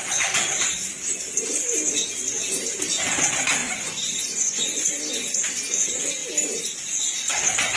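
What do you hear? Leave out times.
Domestic pigeons cooing steadily.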